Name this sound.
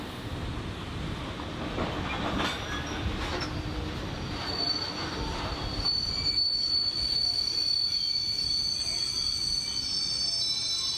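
train wheels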